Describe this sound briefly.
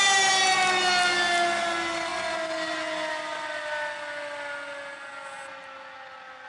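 Fire engine siren.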